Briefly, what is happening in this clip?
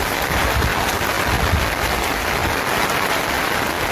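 Steady rain falling, a dense even hiss.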